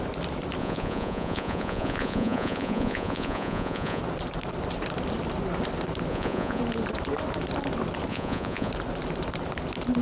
Lithuania, Ginuciai, melting snow
snow melts on the roof of old watermill